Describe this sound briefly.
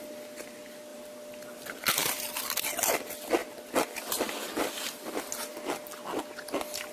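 Close-miked mouth sounds of tortilla chips being bitten and chewed: three loud bouts of crisp crunching spread through, with quieter wet chewing clicks between them. A faint steady hum runs underneath.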